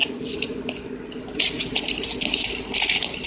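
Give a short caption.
DeLorean car skidding past, its engine running and tyres squealing.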